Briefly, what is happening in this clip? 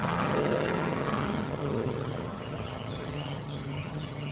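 A motor vehicle passes by on the road.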